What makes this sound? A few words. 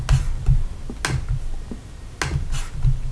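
computer mouse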